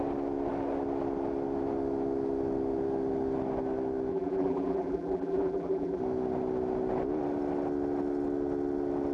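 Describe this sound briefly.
Honda Start 160's single-cylinder engine running steadily at high revs near top speed, about 125 km/h, with its air filter removed, heard from the rider's seat with wind rushing past.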